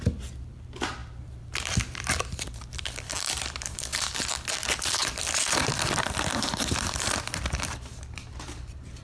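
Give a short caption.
Foil wrapper of a hockey card pack being torn open by hand.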